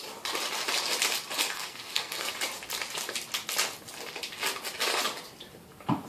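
Crinkling and rustling of a small Mini Takis chip bag being handled, a dense irregular crackle that dies away about a second before the end.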